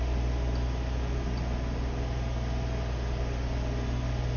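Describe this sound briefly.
Takeuchi TB230 mini excavator's diesel engine running.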